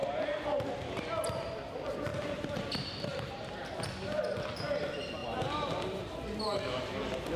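A basketball dribbled on a gym floor in a large, echoing hall, over continuous talk and calls from players and spectators.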